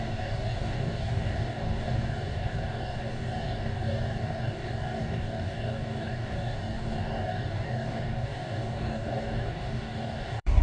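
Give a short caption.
A steady low engine drone and rumble, as heard from on board an aircraft over the sea.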